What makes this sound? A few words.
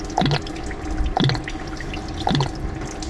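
coolant dripping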